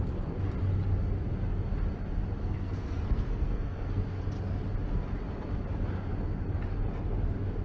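Steady low rumble with wind noise on the microphone during a ride on a Doppelmayr fixed-grip quad chairlift, the chair moving along the haul rope between towers.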